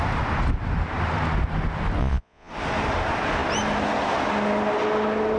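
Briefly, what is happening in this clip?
Cars driving past on a city road, their engines and tyres making a dense, steady noise.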